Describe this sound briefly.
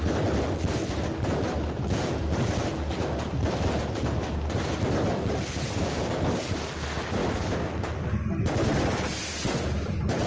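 A row of fireworks boxes firing together: a dense, continuous rapid crackle of shots and bangs.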